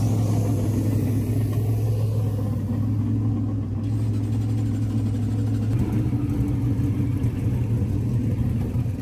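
Dirt modified race car engine idling in a steady, loud, low drone. The sound shifts slightly about five and a half seconds in.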